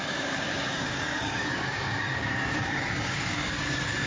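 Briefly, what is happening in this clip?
Steam blower ring in a fire-tube boiler's stack turned on.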